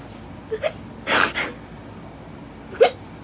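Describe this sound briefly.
A woman crying into a towel: two noisy breaths and a few short sobbing catches in the throat.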